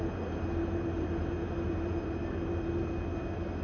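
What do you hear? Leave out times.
Singapore MRT train standing at a station with its doors open: a steady hum with a constant tone, unchanging throughout.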